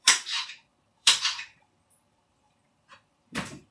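Kitchen knife striking a cutting board in two sharp cutting strokes about a second apart, then a faint tap and a heavier knock near the end.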